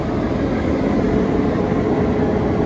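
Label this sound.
diesel engine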